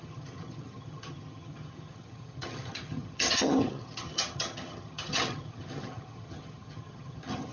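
Sheet-steel desktop computer case being handled as its side panel is fitted and the screws put back in: a loud knock about three and a half seconds in, then several lighter clicks, over a faint steady hum.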